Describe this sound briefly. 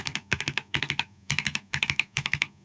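Typing on a KBD67 Lite keyboard with Gateron Ink v2 linear switches: rapid runs of keystroke clacks with three short pauses.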